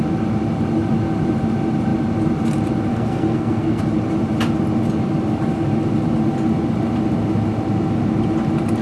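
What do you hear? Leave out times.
Steady cabin noise of a Boeing 777-300ER climbing at climb thrust: the rush of air over the fuselage and the hum of its GE90 engines, with a few faint steady tones running through it.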